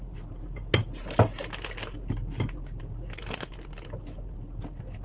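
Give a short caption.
Disposable plastic piping bag crinkling and rustling in the hands as it is opened and filled with meringue.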